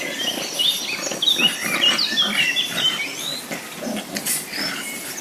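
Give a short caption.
Two dogs, one a French bulldog, growling and grunting in play as they wrestle.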